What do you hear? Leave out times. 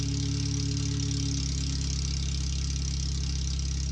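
Car engine idling with only a header fitted and no exhaust beyond it, so it runs loud and open.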